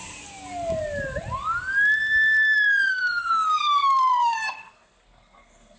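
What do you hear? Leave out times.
Fire engine's siren wailing.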